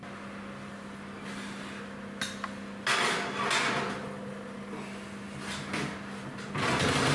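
An oven door opening with a clank about two and a half seconds in, then cut bread pieces tipped from a plate onto a metal oven tray, a rattling clatter of many small knocks lasting about two seconds. A steady low hum runs underneath.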